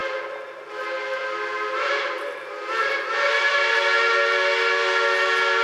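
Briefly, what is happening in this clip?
Ashton six-inch three-chime steam whistle on a Baldwin 2-8-2 steam locomotive sounding a chord in four blasts, long, long, short, long: the grade-crossing signal as the train approaches.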